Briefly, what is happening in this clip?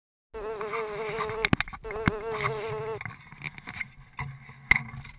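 A flying insect buzzing at a steady pitch with a fluttering edge, in two bouts.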